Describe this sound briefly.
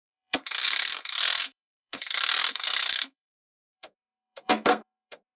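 Small magnetic balls clicking and rattling.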